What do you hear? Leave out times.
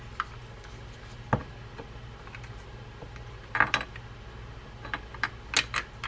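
Small metal-and-plastic clicks and taps from a Penn SpinFisher 6500SS spinning reel as its gearbox side case is fitted over the body and pressed into place.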